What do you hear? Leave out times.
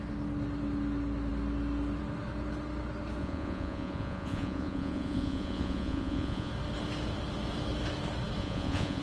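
Farm telehandler's diesel engine running, a loud low drone.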